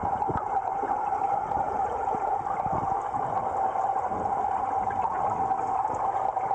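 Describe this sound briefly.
Steady, muffled rush of moving water inside a large aquarium, as a submerged camera picks it up, with faint scattered clicks and knocks.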